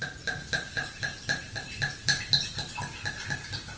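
Red wine glugging out of a bottle into a wine glass during a slow pour: faint, even glugs about four a second, each with a short ringing note.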